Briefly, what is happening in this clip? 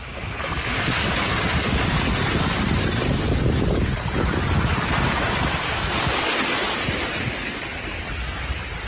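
Small sea waves breaking and washing over a shore of coral rubble, with wind rumbling on the microphone.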